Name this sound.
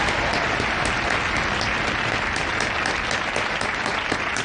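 clapping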